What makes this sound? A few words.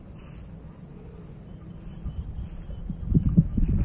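insects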